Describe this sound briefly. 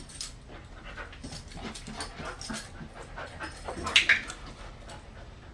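A dog panting and moving about.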